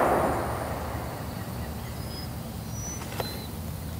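The echo of a Hotchkiss M1914 machine gun burst in 8mm Lebel dying away over the first second. Then a quiet open field, with a few faint, short bird chirps and a faint tick about three and a half seconds in.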